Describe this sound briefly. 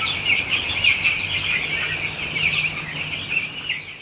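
A large flock of young chicks peeping continuously, many short high chirps overlapping.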